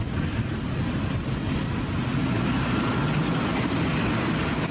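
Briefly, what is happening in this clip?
Steady, even jet aircraft noise, a low roar that holds without breaks.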